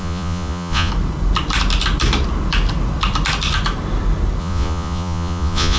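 Typing on a computer keyboard: quick runs of key clicks with a pause of about two seconds before a last run near the end, over a faint low hum.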